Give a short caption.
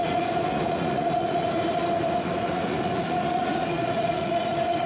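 Freight train of auto rack cars rolling steadily past, the wheels running over the rails. A steady, slightly wavering tone with overtones is held above the rolling noise.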